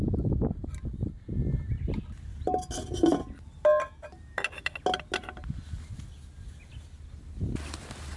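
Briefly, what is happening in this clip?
Metal camping cookware clinking: footsteps on grass with rustling early on.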